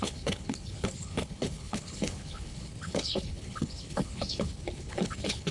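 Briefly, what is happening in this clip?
Quail pecking grain off a cardboard sheet.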